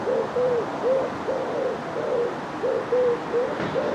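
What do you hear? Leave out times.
A pigeon cooing.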